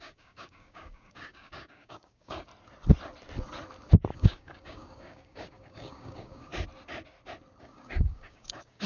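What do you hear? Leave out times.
A schnauzer panting and snuffling close to the ground as it rubs and rolls in the grass.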